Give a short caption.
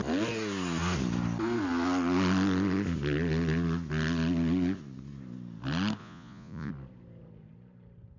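Kawasaki motocross bike's engine revving hard around a dirt track, its pitch rising and falling again and again as the rider accelerates, shifts and backs off, with scattered clattering.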